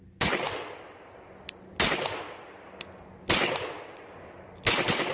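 Glock 19 Gen 2 9mm pistol firing five shots, about a second and a half apart, with the last two in quick succession. Each shot rings out with a short echo, and fainter sharp cracks fall between the shots. After the last round the slide locks back on the empty magazine.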